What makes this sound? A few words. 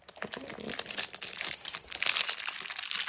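plastic bag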